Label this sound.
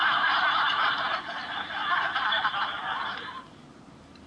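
laughter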